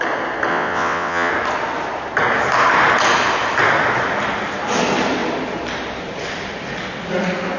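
Table tennis rally: the celluloid-type ball clicking off bats and table about two to three times a second, each hit ringing out in the reverberant hall.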